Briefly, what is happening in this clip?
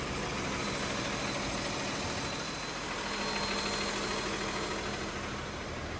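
Diesel engine of a 2011 Autocar Xpeditor garbage truck, a Cummins ISC 8.3-litre inline six.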